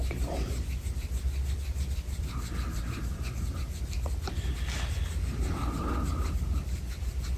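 A gua sha tool scraping over the skin of the neck and upper back in slow, repeated strokes, a soft rubbing rasp. A steady low hum runs underneath.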